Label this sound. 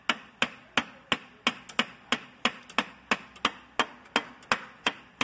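hammer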